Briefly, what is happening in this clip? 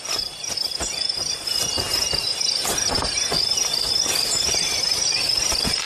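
Steady pulsing trill of insects, with a few sharp knocks scattered through.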